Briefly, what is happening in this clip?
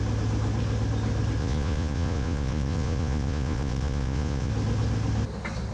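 Steady mechanical hum of a dairy milking parlor's milking machinery running during milking.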